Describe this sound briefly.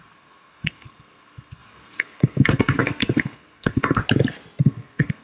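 Typing on a computer keyboard.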